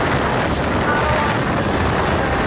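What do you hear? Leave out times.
Wind buffeting the microphone over the rush of seawater along the hull of a sailboat under sail, a loud, steady noise.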